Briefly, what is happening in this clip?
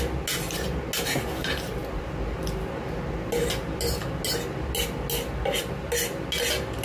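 Cutlery clinking and scraping against a bowl of pasta while eating, in many short, irregular strokes.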